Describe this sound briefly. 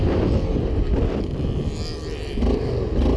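Yamaha Grizzly 700 quad's single-cylinder four-stroke engine heard from on board, its note rising and falling with the throttle while riding on sand.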